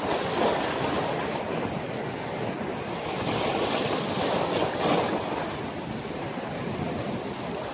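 Storm surf washing and breaking, with strong wind buffeting the microphone; the waves swell louder twice, about half a second in and around the middle.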